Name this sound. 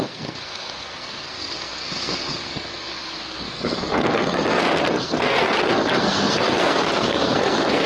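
tractor engine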